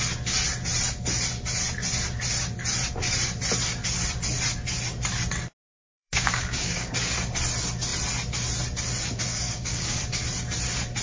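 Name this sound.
spray can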